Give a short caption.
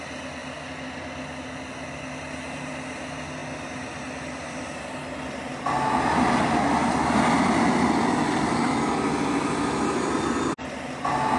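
Case IH Magnum 400 tractor's 8.7-litre FPT six-cylinder diesel running steadily under load while pulling a nine-furrow reversible plough, a constant drone with a higher whine.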